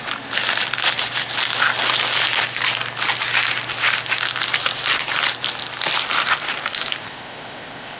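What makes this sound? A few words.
cellophane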